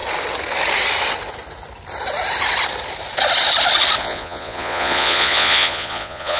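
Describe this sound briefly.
RC drift car running, its small electric motor and gears whining and its tyres squealing as they slide on the surface.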